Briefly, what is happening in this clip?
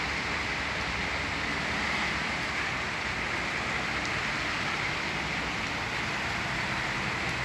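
Street traffic.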